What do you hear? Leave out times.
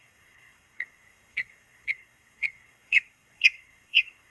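Osprey calling.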